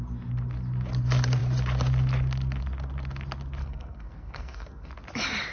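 Newspaper cage lining rustling and crinkling, with sharp clicks, as a feral pigeon shifts about and pecks at a hand. A brief louder scuffle comes near the end. A low steady hum runs underneath and stops about four seconds in.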